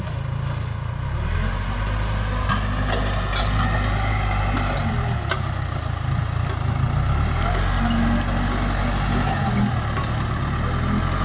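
Case 580 Super K backhoe loader's diesel engine running steadily under working load, its pitch stepping up and down several times with the throttle, with a few faint sharp clicks.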